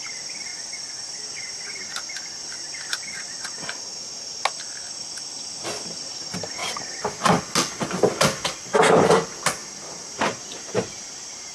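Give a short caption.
A steady, high-pitched chorus of insects.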